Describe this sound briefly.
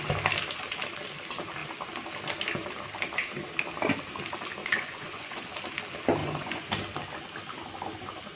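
Marinated fish pieces frying in hot oil: a steady sizzle with many small crackles and pops, and a few knocks of a slotted metal spatula.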